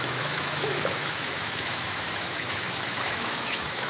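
Steady hiss of rain falling on floodwater, with the water moving over the flooded road.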